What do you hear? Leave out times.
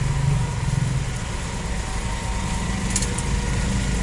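Road traffic: motorcycle and truck engines running in slow, congested traffic, a steady low rumble.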